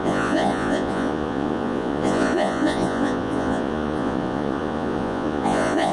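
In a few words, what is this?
cough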